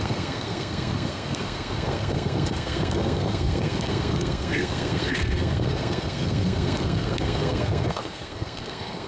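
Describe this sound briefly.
Wind gusting and buffeting the microphone.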